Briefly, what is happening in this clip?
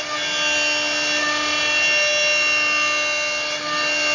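CNC router spindle carving a wooden door panel with a router bit: a steady whine over the continuous rasp of the bit cutting through the wood.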